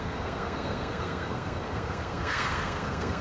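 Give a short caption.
Low steady rumble of a distant approaching diesel locomotive.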